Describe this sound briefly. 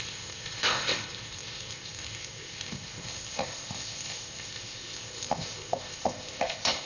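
Chopped red onion and garlic sizzling in hot oil in a nonstick wok, with a wooden spatula clicking and scraping against the pan now and then as it stirs.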